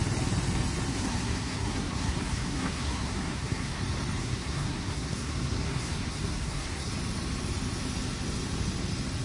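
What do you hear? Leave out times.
Hitachi Zaxis 210 crawler excavator's diesel engine running steadily as the machine works and moves over a bed of crushed rock. The sound grows slightly fainter as the excavator draws away.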